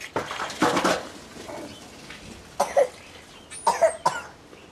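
A few short, sharp bursts of noise, the loudest about three and a half seconds in, with a small bird chirping high, looping notes twice in the second half.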